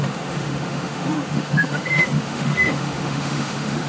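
A boat's engine running with a steady low hum, over a wash of wind and water, with a few brief high chirps about two seconds in.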